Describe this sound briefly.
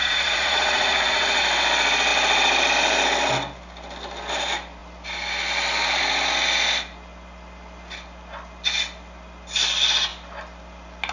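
Wood lathe hum under the scrape of a hand-held turning tool, a scraper, cutting a spinning wooden spindle.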